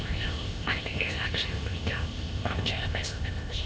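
A woman whispering to the camera, over a steady low background hum.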